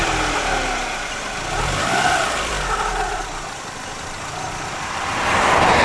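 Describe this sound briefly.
City street traffic.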